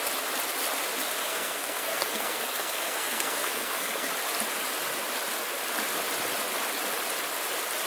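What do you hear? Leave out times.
A shallow, rocky stream running over stones in a steady rush of water.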